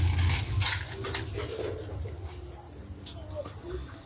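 Dry firewood sticks being handled and set into a wood-burning stove's firebox, with a couple of light knocks about a second in.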